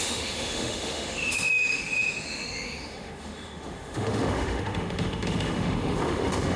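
London Underground 1972 Stock Bakerloo line train drawing to a stop, its wheels and brakes giving a brief high-pitched squeal about one and a half seconds in. A few seconds later, louder noise as its sliding doors open.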